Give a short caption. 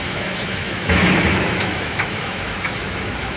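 Small metallic clicks and taps from hands and a tool working brake-line fittings under a truck chassis, over a steady background hum.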